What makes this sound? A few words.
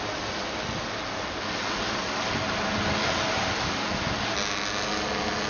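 drone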